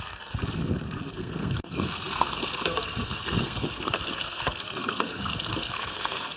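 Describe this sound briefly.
Whole masala-coated fish frying in hot oil in a pan: steady sizzling with scattered crackling pops.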